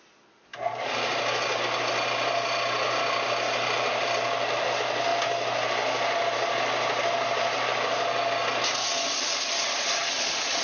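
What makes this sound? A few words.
belt sander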